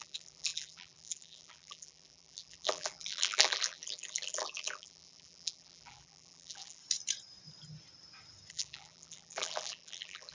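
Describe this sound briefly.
Hand squeezing a lemon and stirring soapy water in a basin.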